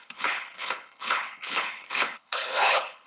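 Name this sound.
knife chopping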